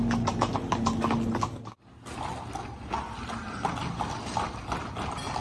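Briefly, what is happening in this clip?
Haflinger horses' hooves clip-clopping on paved ground as several horses walk along, with voices in the background. A low steady hum comes and goes.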